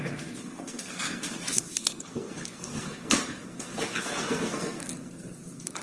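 A person chewing a mouthful of stale, hard-doughed jam doughnut close to the microphone, with small handling clicks as the doughnut goes down on a ceramic plate.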